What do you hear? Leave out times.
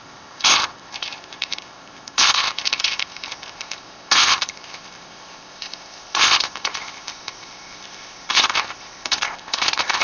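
Irregular clicks, knocks and crunches of hard mussel shells being handled and prised open.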